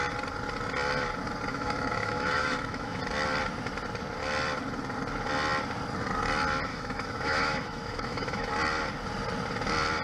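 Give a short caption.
YD100 two-stroke engine on a motorized bicycle running.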